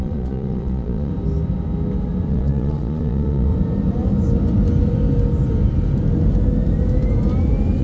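Airbus A320's jet engines heard from inside the cabin during the takeoff roll: a loud, steady rumble with whining tones that slowly rise in pitch as thrust builds, getting louder about halfway through.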